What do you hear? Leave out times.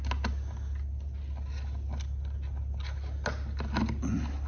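Hand-driving a screw through an Adel clamp into the nut plate on an aluminium fuel-pump mounting plate.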